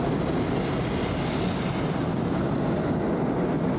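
Hot-air balloon's propane burner firing, a loud steady rushing noise with no break.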